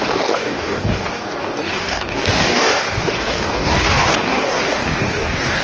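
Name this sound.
ocean waves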